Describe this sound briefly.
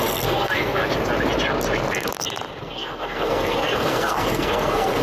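Voices talking inside a moving car, over steady road and rain noise in the cabin.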